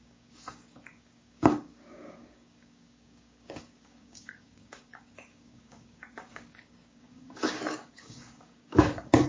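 A few scattered sharp knocks and taps, the loudest two close together near the end, from hands striking against the body and each other while signing, over a faint steady hum.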